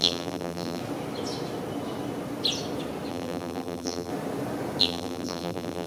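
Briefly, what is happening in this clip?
Small birds chirping.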